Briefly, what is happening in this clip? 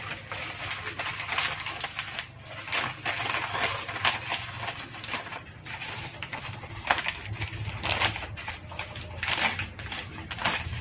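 Thin black plastic polybag crinkling and rustling in the hands as it is opened out and handled, in a long run of short, irregular crackles.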